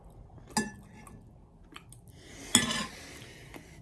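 A metal fork clinking against a ceramic bowl twice, about half a second in and again about two and a half seconds in, with a brief rustle after the second clink.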